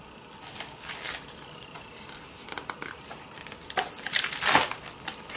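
Rustling and crinkling of a hardcover picture book's pages and cover as the book is handled and a page is turned. There are scattered soft rustles at first, then denser, louder ones from about three and a half seconds in.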